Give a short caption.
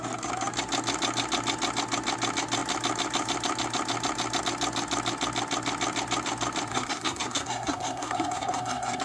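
Brother PE-770 embroidery machine stitching a test design, the needle running in a fast, even rhythm over a steady motor whine.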